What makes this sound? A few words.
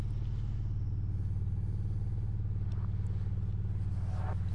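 drone music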